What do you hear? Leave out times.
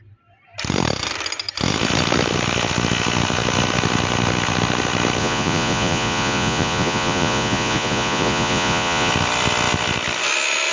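Corded electric drill boring into concrete through a steel mounting bracket.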